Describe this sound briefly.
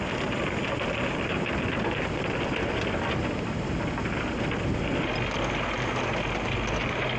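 Fishing boat at sea.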